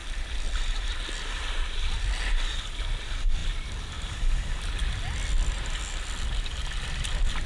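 Wind buffeting a wearable camera's microphone, an uneven low rumble, with one sharp bump about three seconds in.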